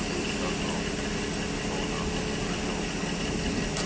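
Large lift truck's engine idling steadily, an even hum, with one sharp metallic click near the end.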